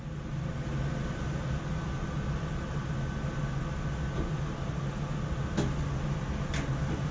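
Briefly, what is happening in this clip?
Coleman manufactured-home gas furnace's constant-torque ECM blower running: a steady rush of air over a low hum. This is the loud blower noise the homeowner complains of, which the video puts down to the motor's speed tap being set on high.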